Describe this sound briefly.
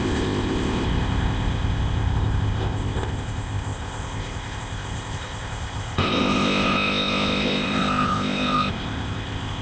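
Portable bandsaw sawmill (Norwood LumberPro HD36) running with its gas engine at a steady pitch while the blade cuts through a pine cant, heard in several spliced stretches.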